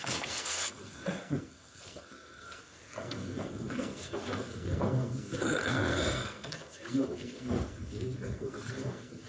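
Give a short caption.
Low, indistinct voices and murmuring from a standing congregation in a crowded mosque, with no clear words.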